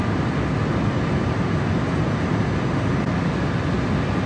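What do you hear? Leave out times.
Passenger-cabin noise of an Embraer ERJ170/175 airliner: a steady, even rush of engine and air noise, strongest in the low range, with faint steady tones above it.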